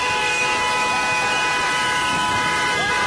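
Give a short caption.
Several vehicle horns sounding at once in long, overlapping blasts, loud and steady.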